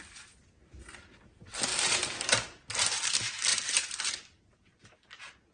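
Crisp baked puff-pastry tart slices being broken apart by hand on baking paper: crackling flaky pastry and crinkling paper, in a burst about one and a half seconds in, another right after, and a third near the end.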